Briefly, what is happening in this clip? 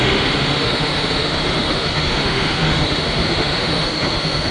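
Swann QuadForce quadcopter's electric motors and propellers whining loudly and steadily, picked up by the drone's own onboard microphone, the pitch of the whine wavering slightly as it flies.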